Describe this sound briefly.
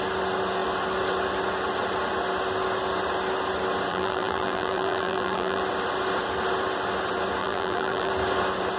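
Steady electrical hum with a faint hiss, unchanging, with no distinct sounds from the snake.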